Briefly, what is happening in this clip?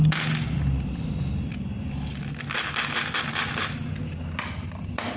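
Glass marbles rolling down a wavy groove in a wooden track with a low rumble, clicking against one another and clattering into a plastic tray.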